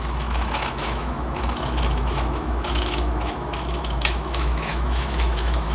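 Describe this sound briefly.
Scissors snipping through coloured paper along a zigzag line, a series of short irregular cuts with small clicks of the blades, over a faint low hum.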